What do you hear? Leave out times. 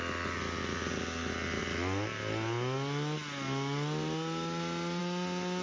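Brush cutter's small petrol engine running on a test start.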